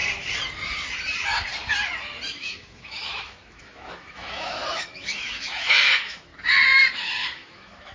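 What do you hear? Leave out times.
A flock of small parrots squawking and chattering over one another, with a few louder single screeches standing out.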